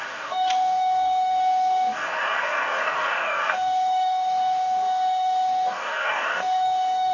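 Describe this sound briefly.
Yaesu HF transceiver in CW mode giving out receiver hiss.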